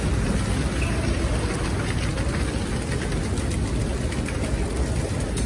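Steady low rumble of commercial kitchen machinery, with a tilting steam kettle pouring a thick curry into a large steel pot.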